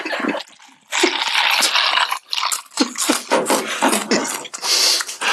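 Bourbon poured into a plastic cup of ice, mixed with short breathy laughs.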